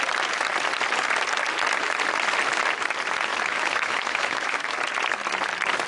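Audience applauding: many hands clapping in a dense, steady clatter that begins to ease off at the very end.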